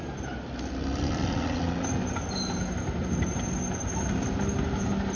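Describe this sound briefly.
Caterpillar D6R XL crawler bulldozer at work.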